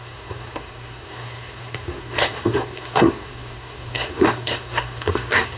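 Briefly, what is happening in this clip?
A homemade capacitive discharge spot welder firing its copper electrodes onto nickel battery tabs gives a string of sharp snaps and clicks.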